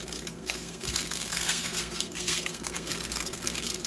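Small clear plastic bags of diamond-painting drills crinkling as they are handled and laid out in a row, in dense crackly rustles that pause briefly and ease off near the end.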